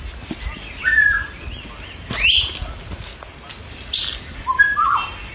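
A handful of short, high-pitched chirps and squeaks, scattered about a second apart, one a quick upward sweep and others falling in pitch.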